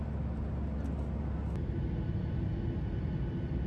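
Steady engine and airflow noise of a passenger jet heard inside the cabin. The noise shifts abruptly a little under halfway through.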